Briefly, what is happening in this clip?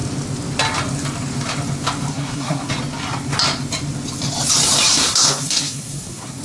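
Food frying and sizzling in a wok over a gas burner while a metal ladle stirs, scrapes and knocks against the wok and pans, under a steady low drone.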